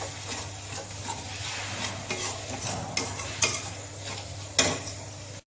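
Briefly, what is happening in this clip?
Metal slotted spoon stirring and scraping a spice-and-yogurt masala paste as it fries in a metal kadai, with sizzling and scattered scrapes and clicks over a steady low hum.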